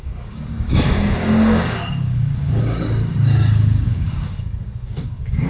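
A motor vehicle engine running with a low rumble, swelling louder as it revs about half a second in and again around three and a half seconds in.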